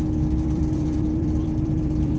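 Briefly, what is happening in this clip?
Steady low rumble and hum of a Class 168 diesel multiple unit, heard inside the passenger saloon while the train runs.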